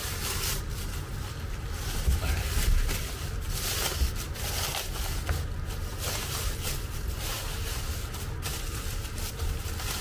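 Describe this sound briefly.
Bubble wrap and plastic bags rustling and crinkling as they are handled and pulled back, with irregular sharp crackles and scrapes over a steady low hum.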